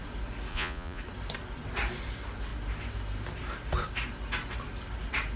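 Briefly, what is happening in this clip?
Soft taps, brushes and clicks of hands meeting each other and the shirt during sign language.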